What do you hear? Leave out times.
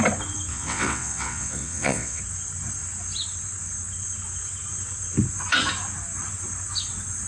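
Scattered metallic clicks and knocks of the backhoe's hydraulic hoses being coupled to the RK25 tractor's quick-connect ports.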